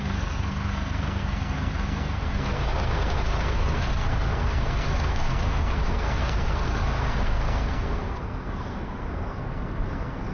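Narrowboat's diesel engine running slowly at low speed, a steady low hum, with a louder rushing noise from about two and a half to seven and a half seconds in.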